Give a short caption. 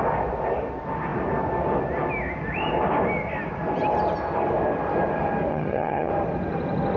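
Jet airliner passing overhead: a broad engine rumble with a steady whine that slides slowly down in pitch as it goes by. Small birds chirp briefly a few times over it.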